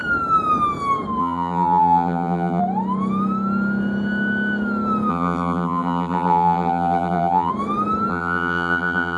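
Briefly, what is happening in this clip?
Emergency vehicle siren sounding a wail.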